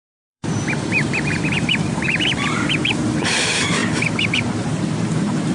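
Ducklings peeping in quick runs of short, high chirps, with a brief burst of noise about halfway through.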